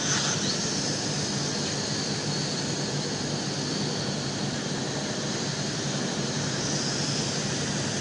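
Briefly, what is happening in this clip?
Night Lions Tech N227 toy quadcopter in flight: its four small motors and propellers give a steady high-pitched whine that wavers slightly in pitch as it manoeuvres.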